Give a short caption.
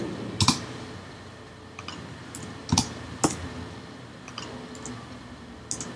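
A few faint, scattered clicks of a computer keyboard and mouse as text is edited in a document.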